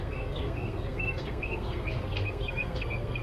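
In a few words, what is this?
bird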